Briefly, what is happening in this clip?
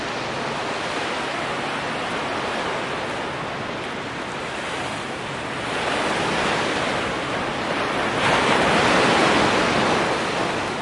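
Ocean surf washing onto a sandy beach, the rush of the waves swelling and easing in a few slow surges.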